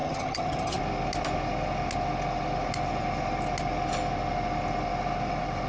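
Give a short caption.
Farm tractor engine running steadily at low speed.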